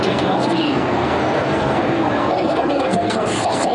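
A voice over a public-address loudspeaker, with steady race-car engine noise underneath.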